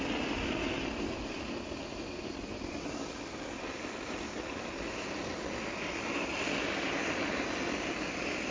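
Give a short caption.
A blowtorch burning steadily, its flame noise swelling slightly now and then as it heats bitumen roofing.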